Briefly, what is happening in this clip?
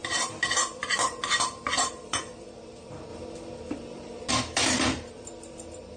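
Slotted metal spatula scraping and clinking against a metal kadai as thick cooked chutney is scraped out into a steel bowl.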